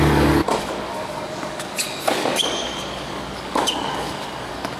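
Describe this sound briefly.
Tennis rally on a hard court.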